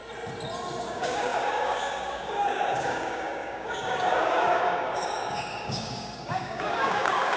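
Natural game sound from an indoor basketball court: a ball bouncing on the hardwood amid the voices and shouts of players and spectators, echoing in a large hall.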